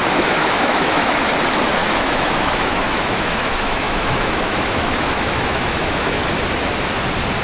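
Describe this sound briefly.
Waterfall pouring steadily: an even, dense rush of falling water.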